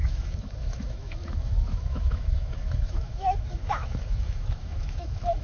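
Low rumble of wind on the microphone, with a few short, faint calls about three and a half seconds in and again near the end.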